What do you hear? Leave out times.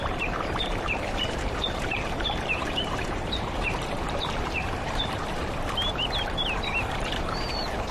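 Waterfall ambience.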